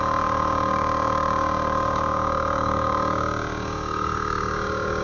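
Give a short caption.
Maxtrac 160 L/min 12 V portable air compressor running steadily under load, pumping up a flat light-truck tyre through its coiled hose.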